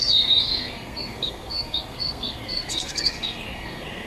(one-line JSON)
{"title": "Egenolfstraße, Limburg an der Lahn, Deutschland - Vogelstimmen am Morgen", "date": "2022-05-13 05:30:00", "description": "Frühmorgendliches Vogelstimmenkonzert in der Egenolfstraße in Limburg an der Lahn", "latitude": "50.38", "longitude": "8.07", "altitude": "150", "timezone": "Europe/Berlin"}